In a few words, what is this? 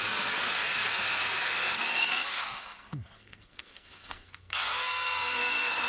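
chainsaw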